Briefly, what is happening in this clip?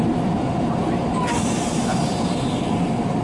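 Steady rumble and hum inside the front cab of a JR Tokaido Line electric commuter train standing at a station, with a faint steady whine.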